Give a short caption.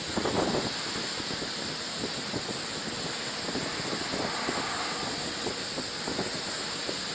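Compressed-air spray gun hissing as it sprays glaze onto a ceramic basin, a loud continuous hiss that swells and eases.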